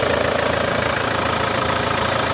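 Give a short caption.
Holden Captiva's 2.2-litre turbo diesel engine idling steadily with the bonnet open.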